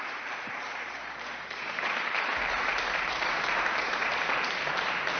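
Applause from a group of people clapping, starting softly and growing louder about one and a half seconds in.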